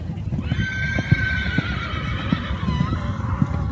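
A horse whinnying: one long, wavering call that begins about half a second in and dips in pitch near the end, over faint hoofbeats on the arena's sand footing.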